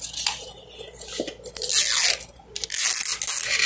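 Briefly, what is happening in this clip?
Wrapping on a toy capsule ball being peeled and torn off by hand: a couple of light clicks.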